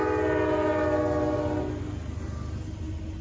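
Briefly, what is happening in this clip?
Diesel locomotive air horn sounding a chord of several tones in long blasts over the low rumble of a freight train.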